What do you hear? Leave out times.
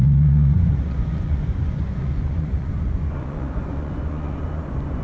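Steady low outdoor rumble that swells louder.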